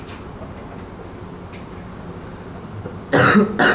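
A person coughing twice in quick succession about three seconds in, the second cough shorter. A few faint clicks are heard before the coughs.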